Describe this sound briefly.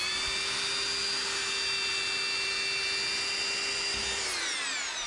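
Makita rotary hammer drilling a hole in a masonry wall in plain rotary mode, without percussion.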